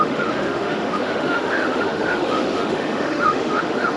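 Surf washing steadily, with a faint chirp repeating about three times a second from the Penn spinning reel as a hooked fish runs against it.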